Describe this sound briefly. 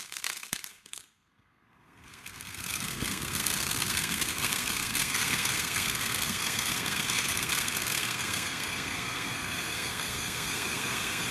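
TNT Frosty Night ground fountain firework hissing steadily as it sprays sparks.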